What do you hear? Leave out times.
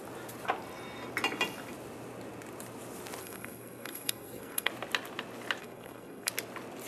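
Scattered light metallic clicks and taps of a hand tool on a long extension working the last inner CV joint flange bolt into the transmission flange.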